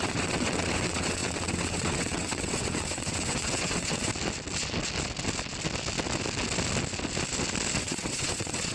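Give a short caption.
Caterham Roadsport race car's engine running hard at speed, heard from an onboard camera under heavy wind noise on the microphone.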